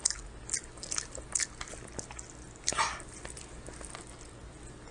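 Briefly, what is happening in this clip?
Close-up eating sounds of spicy instant noodles: several loud slurps as strands are drawn in through the lips.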